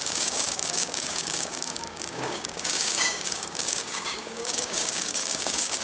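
Steady background hiss with faint, indistinct voices.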